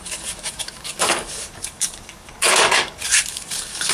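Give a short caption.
Scattered light clicks, taps and rustles of food-prep handling on a countertop: a tray of trimmed tomatoes being moved and dry garlic and onion skins being gathered by hand.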